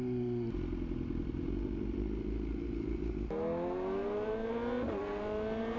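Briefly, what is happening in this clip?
BMW S1000R inline-four motorcycle engine on its stock exhaust, ridden hard: it revs up and eases off again and again, its pitch dropping sharply at gear changes.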